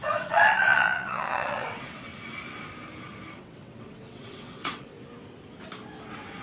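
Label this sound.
rooster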